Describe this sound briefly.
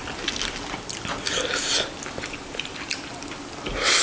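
Close-miked eating sounds of biting into and chewing a cheeseburger: irregular crunching and wet chewing clicks, with a few louder bites.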